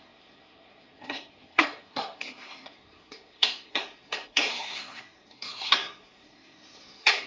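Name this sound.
spatula in pan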